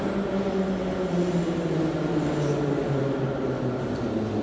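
Moscow Metro train pulling into the platform, its motor whine falling steadily in pitch as it slows, over a steady rumble of wheels on track.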